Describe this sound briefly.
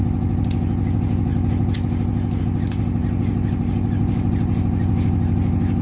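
A boat's diesel engine running steadily, a constant low drone.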